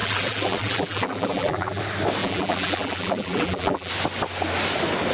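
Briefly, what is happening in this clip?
A boat's motor running with a steady drone, with wind buffeting the microphone and water rushing past the hull.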